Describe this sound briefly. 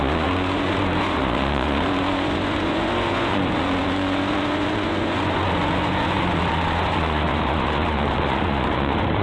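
XY250STXE quad's 250 cc engine running steadily under way.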